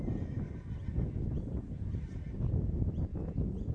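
A horse whinnying over wind rumble on the microphone. The call comes near the start, with a shorter one about two seconds in.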